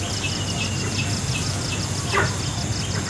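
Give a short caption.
Tropical forest ambience: a steady, fast-pulsing insect buzz with bird chirps over it. About five sharp cracks come at irregular moments.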